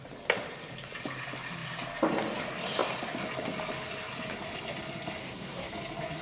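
Water poured from a jug in a thin stream into a baptismal font, splashing steadily into the basin, with a sharp knock just under half a second in and a louder one about two seconds in.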